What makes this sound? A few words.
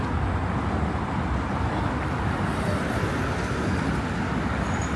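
road traffic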